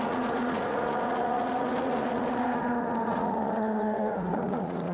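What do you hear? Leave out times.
Kawasaki ZX-14R's inline-four engine running at a steady, easy pace under the rider, with wind rush on the camera.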